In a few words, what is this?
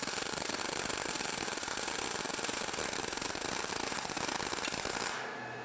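MIG welder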